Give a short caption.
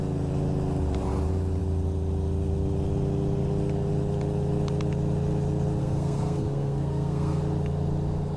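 2006 Ducati Monster 620's air-cooled L-twin engine running steadily while the motorcycle is ridden.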